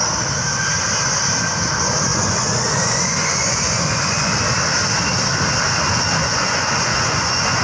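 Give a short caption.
Citilink Airbus A320's twin jet engines running as the airliner moves along the runway before takeoff.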